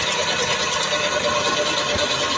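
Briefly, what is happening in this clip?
Drill press boring through a flat steel strip: the motor running and the bit cutting with a steady grinding hiss.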